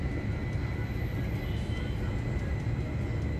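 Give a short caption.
Steady low rumble of a train running along, heard from inside the passenger car, with a faint high whine held throughout.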